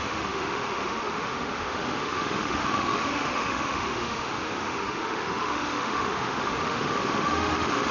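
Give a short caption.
Several go-kart engines running together as the karts race around an indoor track inside a large hall.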